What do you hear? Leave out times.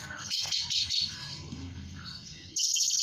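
Long-tailed shrike (cendet) singing in its cage: a fast chatter of short, sharp high notes.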